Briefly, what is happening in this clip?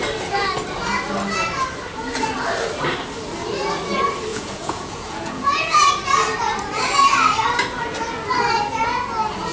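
Children's voices chattering and calling out over one another, a crowd of young visitors talking with no single clear voice.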